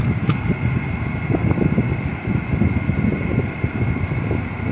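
Cabin noise of a 2011 Subaru Outback's 3.6-litre six-cylinder engine idling with the air-conditioning blower running on full, while the automatic's gear selector is moved through the gears with the transmission warm. A light click sounds about half a second in.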